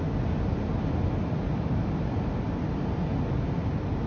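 Steady low road noise of a car cruising at highway speed, heard from inside the cabin: tyre and engine rumble with no changes.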